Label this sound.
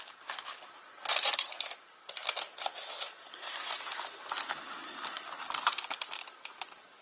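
paper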